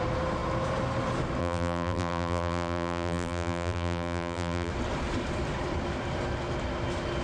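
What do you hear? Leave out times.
Double-decker bus on the move, heard from inside: a steady diesel engine drone with light rattles, and a faint whine that glides up and down in pitch as the bus changes speed.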